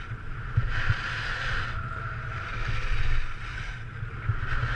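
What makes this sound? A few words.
skis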